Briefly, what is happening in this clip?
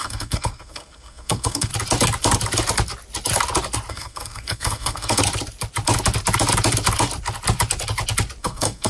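Typing on a Lenovo laptop keyboard: fast runs of key clicks that stop briefly a few times.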